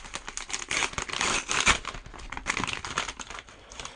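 A padded paper Jiffy mailer being handled and pulled open, with dense, irregular crinkling and rustling of the paper.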